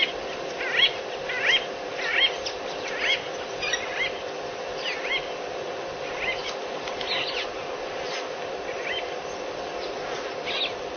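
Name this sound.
jackal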